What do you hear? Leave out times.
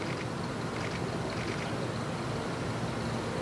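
A vehicle engine running steadily at low revs, with voices murmuring in the background.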